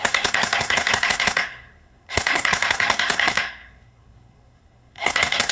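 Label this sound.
airsoft gun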